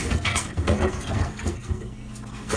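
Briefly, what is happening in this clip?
A steady hiss in a kitchen, with scattered clinks and taps of cookware and utensils.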